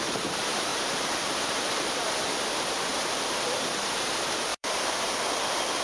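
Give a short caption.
Steady, loud rush of a tall waterfall and its rocky cascades pouring onto rocks.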